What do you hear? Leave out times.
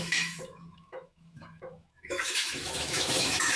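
Noodle broth boiling in a black iron kadai: bubbling and popping.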